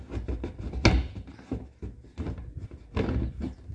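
Irregular hollow knocks and thuds of a PVC pipe elbow being handled and bumped against the inside of an empty plastic IBC tank, the loudest about a second in.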